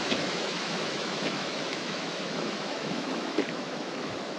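Steady rushing of running water, such as a nearby mountain stream, fading slowly. A few faint footsteps on the dirt trail sound over it.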